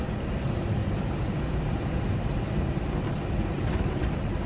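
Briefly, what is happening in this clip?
Steady, loud cabin noise inside an Airbus A320-232 airliner: the rumble of its IAE V2500 engines and airflow, heaviest in the low end, with a few faint clicks.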